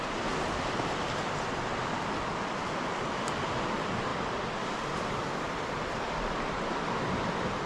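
A fast-flowing mountain river rushing over stones: a steady, unbroken roar of water.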